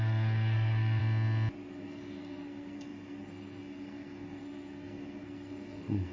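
Loud steady electrical mains hum with a buzzy edge that stops abruptly about one and a half seconds in, leaving a fainter, lower hum.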